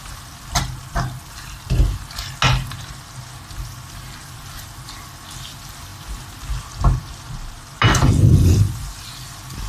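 Wooden spoon stirring a thick tomato-and-onion masala frying in a nonstick pan, with a faint sizzle underneath. The spoon knocks against the pan several times, and a louder scrape lasting about a second comes near the end.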